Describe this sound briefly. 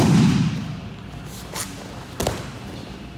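Bodies landing on foam training mats during a sit-back takedown.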